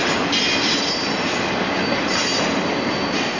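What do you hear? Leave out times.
Union Pacific double-stack container train rolling past on steel rails. The noise slowly fades as the last cars pull away, with a few sharp clicks from the wheels later on.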